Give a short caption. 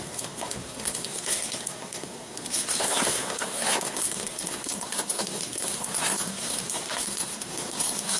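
Paper pages and inserts of a handmade junk journal being turned and handled. The sound is faint, irregular rustling and crinkling of paper, with small crisp ticks as pages and tucked cards are moved.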